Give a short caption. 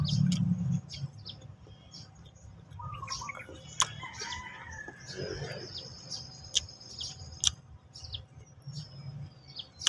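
Close-up eating sounds, wet chewing and lip smacks, of someone eating grilled fish by hand, with birds chirping in short calls throughout.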